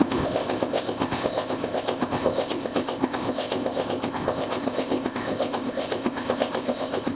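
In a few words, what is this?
train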